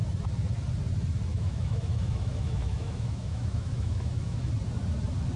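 A steady low rumble with a flickering level and no clear pitch.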